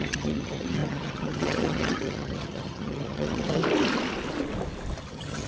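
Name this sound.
water and wind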